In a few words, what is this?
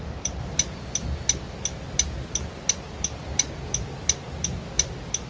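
ticking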